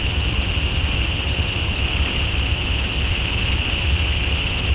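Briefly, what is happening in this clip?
Steady electrical hum with evenly spaced overtones and a constant high-pitched whine on the recording, with a few faint ticks.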